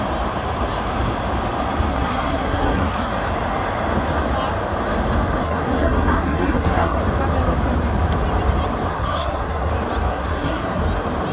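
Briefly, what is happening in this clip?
Outdoor waterfront ambience: a steady low rumble and a dense bed of indistinct distant voices and city noise, with one sharp click that rings briefly late on.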